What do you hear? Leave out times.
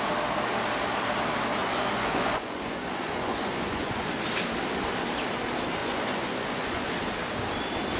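Tropical forest ambience of insects calling: a steady high-pitched whine and repeated bouts of fast, pulsed high trills, with a few short high chirps.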